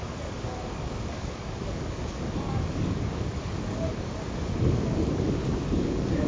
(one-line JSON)
{"title": "Ave, Ridgewood, NY, USA - Heavy rain with distant a thunderstorm", "date": "2019-08-22 20:26:00", "description": "Heavy rain with a distant thunderstorm.\nZoom H6", "latitude": "40.70", "longitude": "-73.90", "altitude": "27", "timezone": "America/New_York"}